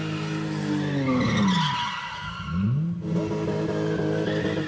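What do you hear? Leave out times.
BMW engine revved hard during burnouts and drifting, its pitch climbing and falling again and again, with tyres squealing as they spin.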